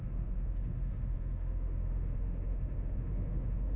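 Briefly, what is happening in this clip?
Car driving at low speed, heard from inside the cabin: a steady low rumble of engine and tyres on the road that swells and eases a little as the car slows and moves off again.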